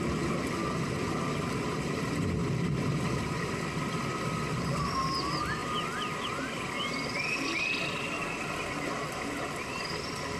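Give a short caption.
Scattered short whistling animal calls that rise and fall in pitch, over a steady low rumble.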